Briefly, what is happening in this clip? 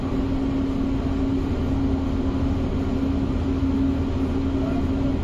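Inside a Pune Metro train running on the elevated line: a steady low hum over a constant rumble of the moving car.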